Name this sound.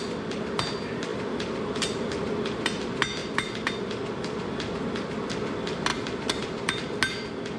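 hammer on anvil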